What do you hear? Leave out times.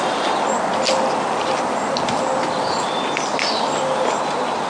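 Outdoor ambience: small birds chirping now and then over a steady hiss, with a few light footsteps on brick paving.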